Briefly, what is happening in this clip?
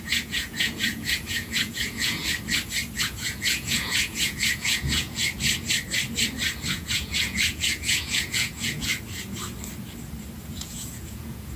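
Hands rubbing lotion between the palms.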